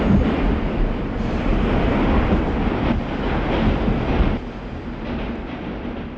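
New York City subway train running along the track, a loud steady rumble of wheels on rail that drops suddenly about four and a half seconds in and then fades away.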